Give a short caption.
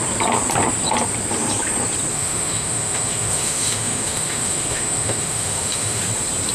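Steady high-pitched chirring of insects.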